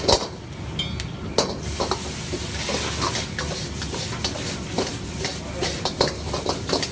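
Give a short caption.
Steel ladle clanking and scraping against a steel wok in quick, irregular strokes as noodles and vegetables are stir-fried, over steady sizzling from the hot wok.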